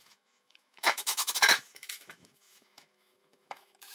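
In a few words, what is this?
cordless drill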